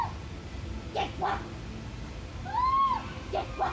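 Hornbill calling: a drawn-out call that rises and falls in pitch, then two short, harsh calls, and the same pattern again.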